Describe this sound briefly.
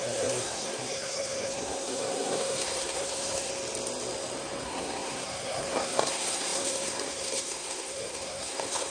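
Dyson DC14 upright vacuum cleaner running steadily with a constant motor whine as it sucks up fine dirt and fluff from concrete, with a few sharp clicks of grit being drawn through the cleaner head.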